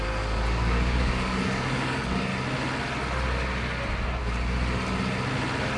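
Truck engine running steadily, a low continuous drone.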